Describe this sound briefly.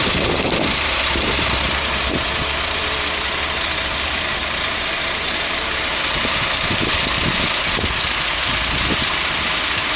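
Heavy diesel truck engine idling steadily, heard from inside a truck cab, with a few brief louder swells.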